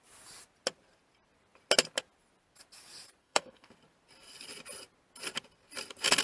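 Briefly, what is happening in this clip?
Rubbing and scraping from hand work on the old chainsaw's parts.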